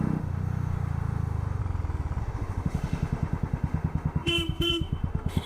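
Royal Enfield Classic 350 single-cylinder engine running at low revs in traffic, its exhaust settling into an even, quick thumping beat. A vehicle horn honks twice near the end.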